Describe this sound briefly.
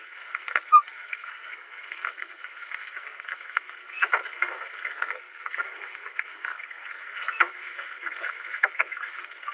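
Racing kayak under way as the paddler strokes.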